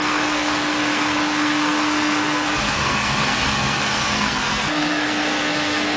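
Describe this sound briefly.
Bambu Lab H2D 3D printer running while printing: a steady fan hiss with a steady low hum. The level jumps abruptly a few times.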